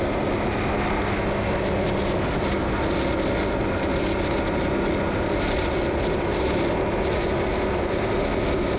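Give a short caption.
Yamaha Ténéré 700's parallel-twin engine running at highway speed under a steady rush of wind and road noise.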